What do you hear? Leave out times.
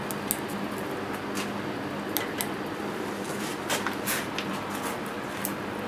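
Wood fire burning in a tin-can rocket stove fed with juniper sticks: a steady hiss with scattered faint crackles and ticks.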